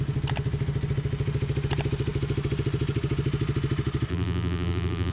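Motorcycle engine idling steadily with a rapid, even pulse, with two faint clicks in the first two seconds.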